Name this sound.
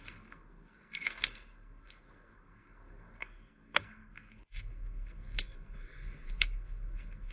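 twigs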